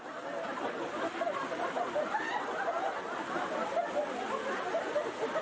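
Audience chatter: many voices talking and chuckling at once, overlapping into a steady babble.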